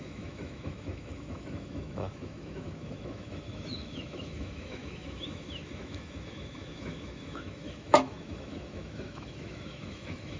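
Open-air waterside ambience: a steady low rumble with faint bird chirps around the middle, and one sharp click about eight seconds in.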